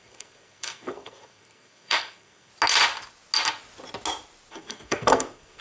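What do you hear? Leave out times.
Scattered light clicks and knocks as a Colt Lightning revolver's grip panel and steel frame are handled and set down on a wooden workbench.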